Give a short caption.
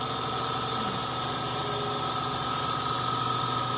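Airbrushing: a small motor runs with a steady hum under a high, constant hiss of air from the airbrush as it sprays paint. This is typical of an airbrush compressor feeding the airbrush.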